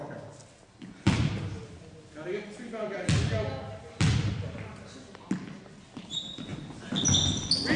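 A basketball bouncing on a gym floor, about five irregularly spaced bounces, each ringing in the large hall: the ball coming to the shooter and the dribbles before a free throw. Short high squeaks come near the end as the shot goes up.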